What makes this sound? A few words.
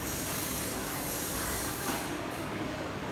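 machinery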